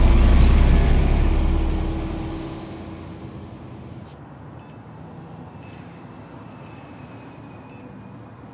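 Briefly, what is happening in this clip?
Street traffic.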